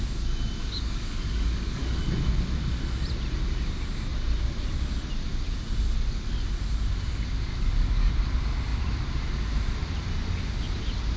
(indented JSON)
{
  "title": "煉油廠南門綠地, Taoyuan Dist. - Next to the refinery",
  "date": "2017-07-27 07:01:00",
  "description": "Next to the refinery, traffic sound, birds sound, dog",
  "latitude": "25.03",
  "longitude": "121.31",
  "altitude": "87",
  "timezone": "Asia/Taipei"
}